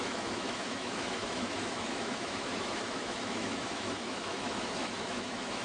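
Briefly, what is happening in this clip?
A mountain waterfall pouring down a rock face.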